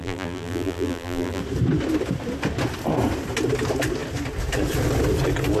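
Domestic pigeons cooing in the loft, low and repeated, with a few light knocks from the wooden nest boxes being handled.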